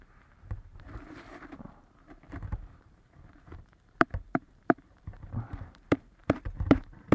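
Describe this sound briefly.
A frozen-solid leather hiking boot being handled.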